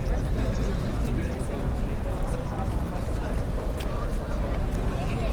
Schiffbauerdamm, Berlin, Deutschland - between Government buildings, Sunday evening ambience
Berlin, Schiffbauerdamm, have been curious about the acoustic situation in between the government buildings, near the river. Sunday evening ambience, few days after the relaxation of the Corona lockdown rules.
(SD702, DPA4060)